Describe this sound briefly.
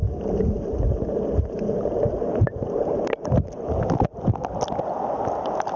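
Underwater sound picked up by a submerged camera: muffled surging and sloshing of shallow surf water, with scattered sharp clicks and knocks.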